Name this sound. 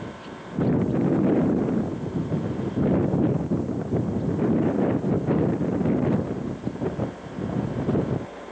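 wind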